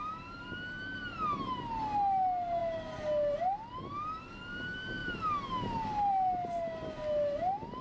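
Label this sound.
siren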